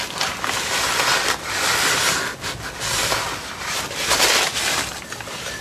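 Crumpled paper tissue rustling and dabbing on wet watercolour paper to lift paint, in soft, uneven bursts, the loudest a little after four seconds in.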